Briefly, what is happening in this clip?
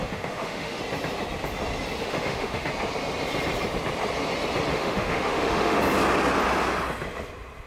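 An EF64-1000 electric locomotive hauling a train of 24-series sleeper coaches passes at speed.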